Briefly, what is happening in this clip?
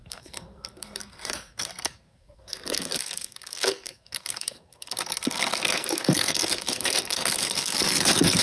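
Hands rummaging through a drawer of packaged office supplies: scattered knocks and rustles of boxes and plastic packaging.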